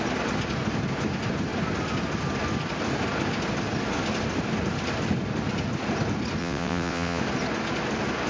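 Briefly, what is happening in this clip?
Heritage British Rail diesel locomotive standing with its engine idling: a steady running hum with an even rumble over it.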